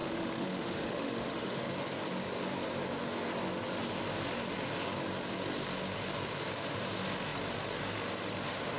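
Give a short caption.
Turboprop engines of a Transall C-160 military transport plane running: a steady loud drone with a constant high whine over it.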